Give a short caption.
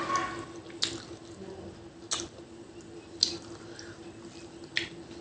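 Close-up wet eating sounds of rice and chicken curry eaten by hand.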